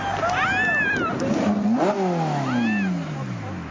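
Ferrari 458 Spider's V8 engine idling, then revved once about two seconds in, the revs falling away slowly over the next two seconds.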